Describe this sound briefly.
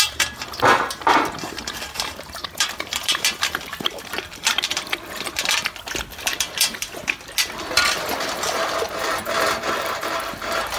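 Dog lapping bone broth and eating from a bowl.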